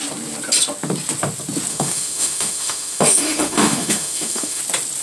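Tableware clattering on a table as a glass baking dish is set down: a sharp clink about half a second in, and a louder cluster of knocks and clinks a little past the middle.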